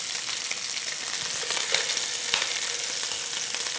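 Beef short ribs frying in an electric skillet: a steady, soft sizzle with a few faint crackles about two seconds in.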